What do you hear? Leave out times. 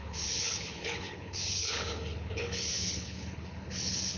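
Slow-moving string of bulkhead flatcars rolling on yard track.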